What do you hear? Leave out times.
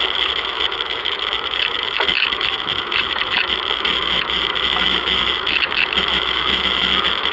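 Bicycle ride over rough, cracked paving: a steady rolling noise with the bike rattling and clicking over the bumps.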